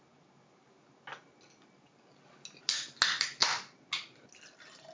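A beer can's ring-pull being opened: a few loud cracks and hisses in quick succession about three seconds in. Near the end, beer begins pouring into a glass mug.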